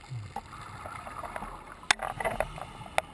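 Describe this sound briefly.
Underwater sound of a scuba diver breathing through a regulator.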